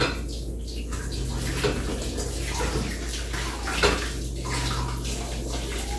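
Cooked spaghetti being drained: water pouring and splashing from a stainless steel pot into a colander in the sink, with a few light knocks.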